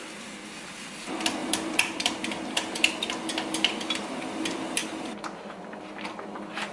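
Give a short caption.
Kitchen prep on a wooden cutting board. First come sharp, scattered clinks and knocks of eggs being cracked into a glass Pyrex measuring cup.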